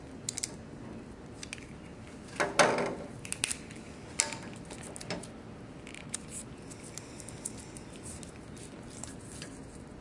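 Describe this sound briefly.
Plastic sheath of a 14-3 electrical cable being slit with a utility knife and peeled back by hand: scattered small clicks and scrapes.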